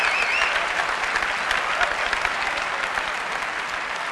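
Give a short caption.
Large audience applauding.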